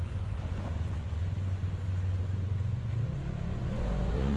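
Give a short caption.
Side-by-side UTV engines running as they crawl through a shallow rocky creek, over the rush of water spilling across rock ledges.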